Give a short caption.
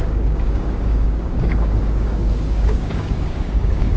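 Steady wind rumbling on the microphone aboard a fishing boat at sea, over the wash of the water.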